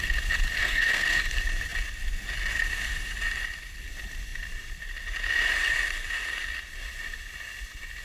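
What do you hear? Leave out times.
Skis hissing and scraping over packed, groomed snow on a downhill run, with wind rumbling on the camera microphone.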